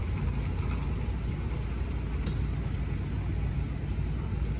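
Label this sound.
vehicle engine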